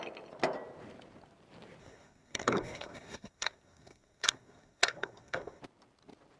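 Scattered clicks, snips and rustles of electrical installation wires being handled and worked with a hand tool at a flush wall box while a socket outlet is wired. The sharpest clicks come about four and a half and five seconds in.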